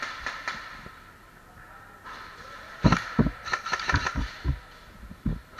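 Dull thumps and light clicks of a player moving with an airsoft rifle, footsteps and gear knocking. They come in an irregular run of about three a second from about halfway through, after a few light clicks at the start.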